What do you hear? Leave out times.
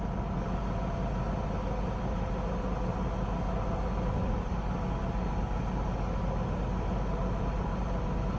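Electric train running along the track, heard from its front cab: a steady low rumble with a few faint humming tones over it.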